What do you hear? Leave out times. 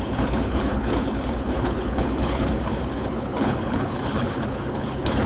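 Steady road noise inside a vehicle cruising at highway speed, a constant low rumble with no let-up.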